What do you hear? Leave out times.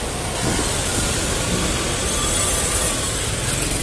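City street traffic.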